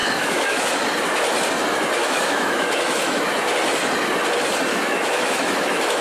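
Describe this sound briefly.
Passenger train wheels rolling and clicking over the rail joints at a level crossing.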